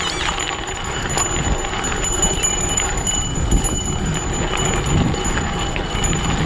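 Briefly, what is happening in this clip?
Gravel bike on 700x40C Panaracer GravelKing X1 tyres rolling over loose gravel, with a constant crunch and rattle of small stones and frame jolts, and rumble from wind on the mic.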